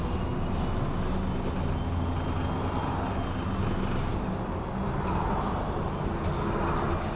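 MAZ-107 city bus moving along a street, heard from inside the passenger cabin: steady diesel engine drone mixed with road noise.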